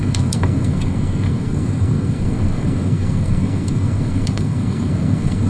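A loud, steady deep rumble with a few faint high clicks scattered through it.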